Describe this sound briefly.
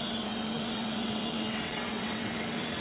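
Hand saw cutting through a wooden board, the blade rasping back and forth through the wood.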